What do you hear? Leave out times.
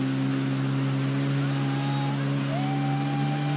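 Jet ski engine running at a steady speed under a rushing hiss of wind and spray.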